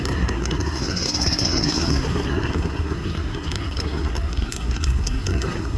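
Open fire burning a welcome mat in a hollow tree stump: scattered sharp crackles and pops over a low, steady rumble. A short, rapid high trill sounds about a second in.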